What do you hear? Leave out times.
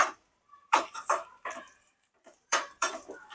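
Slotted metal spatula scraping and knocking against an aluminium frying pan while stirring sliced onions in oil: about a dozen short, irregular strokes with brief gaps between them.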